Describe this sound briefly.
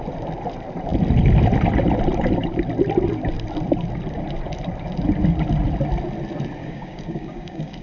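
A scuba diver's exhaled bubbles from the regulator, heard underwater.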